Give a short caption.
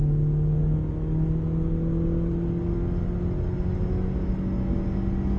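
BMW E36 3 Series engine under hard acceleration, heard inside the stripped cabin.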